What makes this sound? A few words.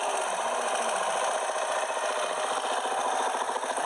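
motorcycle exhaust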